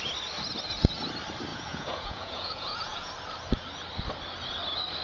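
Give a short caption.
A pack of electric RC racing trucks running on a dirt track: motor and gear whines rising and falling as the drivers go on and off the throttle, with sharp knocks from trucks landing jumps and striking the track.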